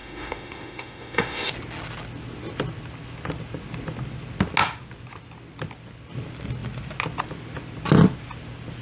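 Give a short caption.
Scattered sharp metal clicks and clatter of needle-nose pliers and small parts during hand work at a chainsaw's clutch drum hub.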